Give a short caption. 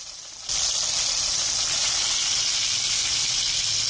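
Besan-battered capsicum pakoras deep-frying in hot ghee in a karahi.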